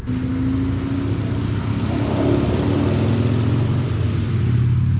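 Motor vehicle engine running with a low, steady rumble and faint drifting engine tones, growing slightly louder near the end.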